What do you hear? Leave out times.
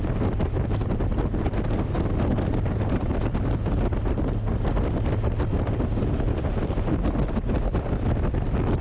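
Steady wind rush on the microphone of a Honda Gold Wing touring motorcycle at motorway speed, over a low, even drone of engine and tyres.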